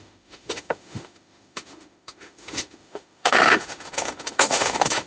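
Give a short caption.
Steel parts of a homemade wood lathe clinking and knocking as they are handled and fitted by hand: a motor, brackets, bolts and a steel bar set against the steel frame, in scattered clusters of clatter.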